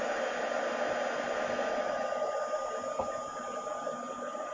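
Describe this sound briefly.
Handheld embossing heat tool ('Föhn') blowing steadily with a whir and a faint steady whine, melting gold embossing powder on stamped card.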